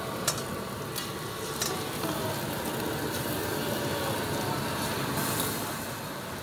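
Eggs sizzling on a flat steel griddle, with a metal spatula clicking and scraping against the griddle a few times in the first two seconds.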